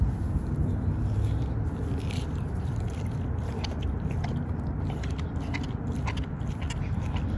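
American bully puppy chewing and biting into a raw whole chicken, with irregular sharp crunches as it works through the bone.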